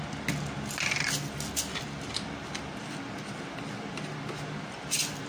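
Hand pepper grinder being twisted to season meat: a few short bursts of gritty crunching, the longest about half a second in and two more near the end.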